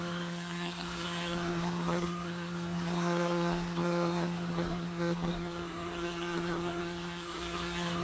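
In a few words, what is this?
electric motor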